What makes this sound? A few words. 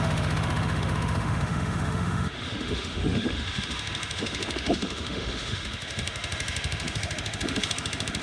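walking tractor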